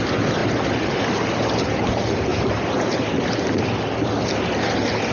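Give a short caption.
Towboat's twin outboard engines running under a steady low hum, with water washing along the hull and wind on the microphone.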